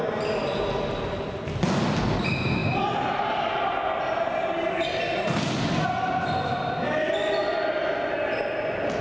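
Volleyball rally in a large echoing sports hall: the ball is struck with sharp slaps, clearly about one and a half seconds in and again about five seconds in, over players' calls and hall chatter.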